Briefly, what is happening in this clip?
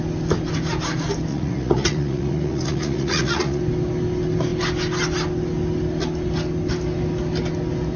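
Ceramic kitchen knife cutting raw chicken breast into chunks on a cutting board: irregular soft taps and scraping strokes as the blade slices through and meets the board. A steady low hum runs underneath.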